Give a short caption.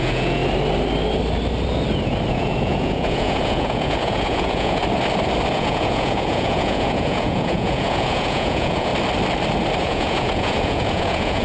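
Honda ST1300's V4 engine, fitted with Staintune mufflers, recorded on board while riding.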